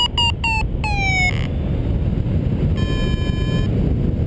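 Paragliding variometer beeping over wind rushing on the microphone in flight. Quick pitched beeps, about five a second, rise slightly and then fall in pitch, closing in a longer tone that glides down about a second in; a steady tone sounds for just under a second about three seconds in. Fast beeping of this kind signals the glider climbing in lift.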